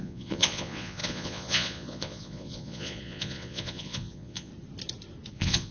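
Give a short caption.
Scattered clicks and light metallic clinks of hand tools and small steel parts being handled on a workbench.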